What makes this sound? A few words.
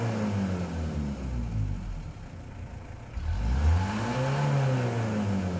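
truck engine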